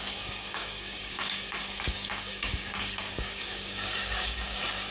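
Meat and diced onion frying faintly in hot oil in a stainless steel pot, with a run of light clicks and knocks through the middle as the onion is tipped in and stirred with a wooden spoon.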